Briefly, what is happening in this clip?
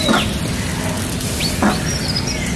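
Scattered bird chirps and short calls over faint outdoor background noise.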